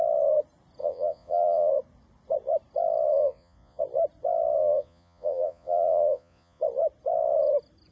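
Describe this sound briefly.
Spotted doves cooing over and over in short phrases of two or three low notes, with brief pauses between phrases. Faint high twittering of a small bird sounds now and then.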